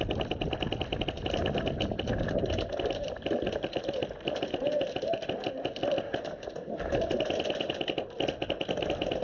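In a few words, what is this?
airsoft gun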